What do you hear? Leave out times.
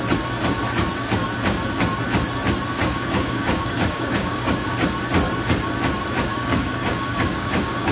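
Treadmill running at speed with its motor giving a steady whine and hum, while a runner's footfalls land on the belt in an even, quick rhythm.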